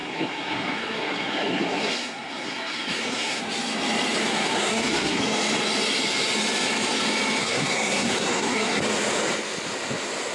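SBB RBDe 560 Domino regional electric train passing on a far track: a steady rumble of wheels on rail that builds, is loudest in the middle with a faint high whine, and drops off sharply about nine seconds in.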